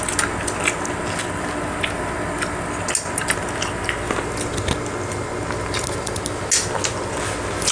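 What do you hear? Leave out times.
Close-up eating sounds: chewing and biting, with scattered sharp clicks of a spoon and fork against plates, over a steady hum.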